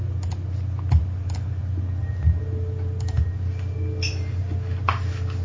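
A few scattered clicks of a computer mouse over a steady low hum, with a brief handling noise near the end.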